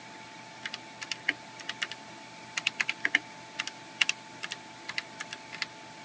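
Keys on a computer keyboard being typed in a quick, irregular run of clicks, starting about half a second in, as a short command is entered.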